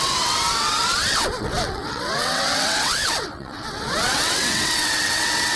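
GEPRC CineLog 35 cinewhoop's brushless motors whining, the pitch rising and falling with the throttle. Twice, about one and a half and three and a half seconds in, the whine drops off and swoops back up as the throttle is cut and punched through a flip or roll.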